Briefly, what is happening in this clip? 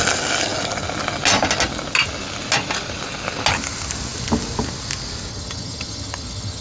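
Chicken leg steak frying in a pan, sizzling with scattered crackles. A few sharp clicks come first.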